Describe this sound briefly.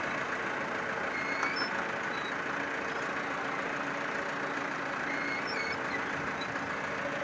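Massey Ferguson 385 tractor's four-cylinder diesel engine running steadily under load while pulling a potato planter through the field.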